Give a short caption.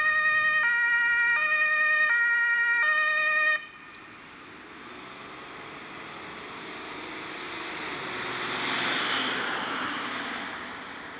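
German ambulance's two-tone siren (Martinshorn) alternating between two pitches.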